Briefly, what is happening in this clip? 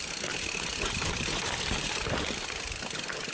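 Mountain bike riding down a rough, rocky singletrack: tyres rumbling over stones and the bike rattling, with frequent sharp knocks from impacts.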